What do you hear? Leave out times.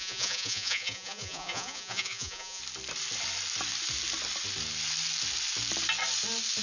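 Scallions, onion and cabbage sizzling in hot oil on a griddle pan, stirred and scraped with a spatula, with scattered taps and clicks of the spatula on the pan.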